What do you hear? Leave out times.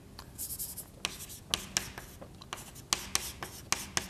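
Chalk writing on a blackboard: an irregular run of sharp taps and short scratches as symbols are chalked on.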